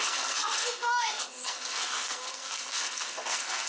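Paper and packaging rustling and crinkling as presents are unwrapped, with a child's voice briefly about a second in.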